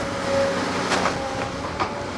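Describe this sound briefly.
Tracked excavator at work: its diesel engine runs steadily under load, with frequent metallic clanks and knocks from the bucket and tracks.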